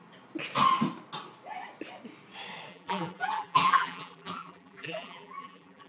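Coughing and gagging on a mouthful of dry ground cinnamon: irregular harsh coughs and choking breaths in several clusters.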